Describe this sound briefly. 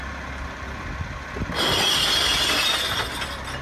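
Rear-loader garbage truck's diesel engine idling steadily while a recycling wheelie bin is tipped into its hopper.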